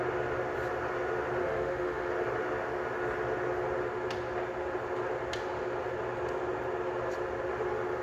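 Emco Maier Maximat V13 lathe with a 3 hp motor running steadily, a constant machine hum with several steady tones. A couple of light clicks a little past the middle.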